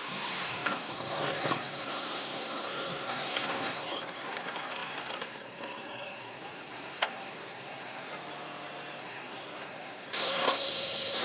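Oil filling and bottling-line machinery running: a loud hissing rush of air near the start and again for about a second and a half near the end, with a steady hum and scattered clicks in between.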